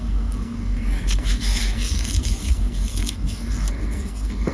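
Small paintbrush scrubbing against the plastic body of an HO-scale model locomotive: faint scratchy brushing strokes from about a second in until about three and a half seconds, over a low steady hum.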